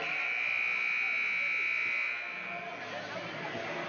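Gym scoreboard buzzer sounding one long, steady, high-pitched buzz that stops about three seconds in, over crowd chatter.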